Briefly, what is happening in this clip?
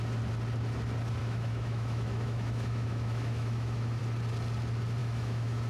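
Motorboat engine running steadily at cruising speed, a loud low hum.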